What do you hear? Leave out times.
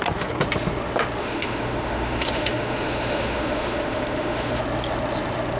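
Handling of a cordless phone base's circuit board, wires and power adapter.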